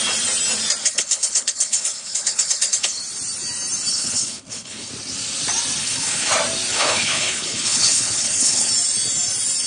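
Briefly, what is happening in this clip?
Stick (arc) welding on a rolled steel wheel rim band.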